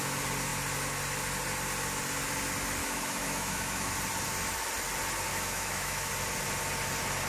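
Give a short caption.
Kewande touchless automatic car wash machine running through a wash cycle: a steady hiss of high-pressure water jets spraying the car, over the even hum of the machine's pump motor.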